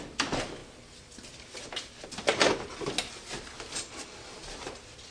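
Front bumper cover of a BMW E92 M3 being pulled free by hand: a handful of short, irregular knocks and scrapes, the loudest about two and a half seconds in.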